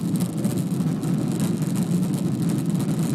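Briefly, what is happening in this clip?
Steady low rumble of a Boeing 777-200 airliner's engines and rolling gear, heard inside the passenger cabin as the aircraft moves along the ground.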